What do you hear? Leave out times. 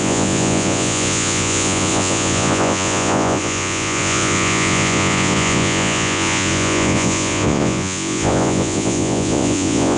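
Small open motorboat under way: its engine runs steadily over the rush and slap of water against the hull, with wind on the microphone.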